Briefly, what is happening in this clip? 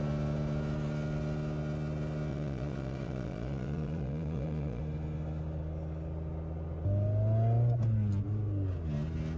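1990 Honda Civic EF hatchback's engine and Yonaka aftermarket exhaust, heard from inside the cabin while driving. It gives a steady, loud drone, and the revs climb and drop several times.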